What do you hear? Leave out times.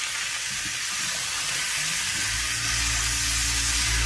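Zucchini, yellow squash, cherry tomatoes, leeks and peppers sizzling steadily in olive oil in a skillet over medium-high heat. A spatula occasionally clicks and scrapes against the pan.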